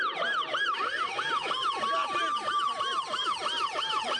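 Police sirens: a fast yelp rising and falling about three times a second, over a slower wail that climbs and then falls away, as for a Code 3 emergency response.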